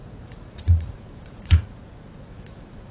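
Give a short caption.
Computer mouse clicking as path points are placed one after another.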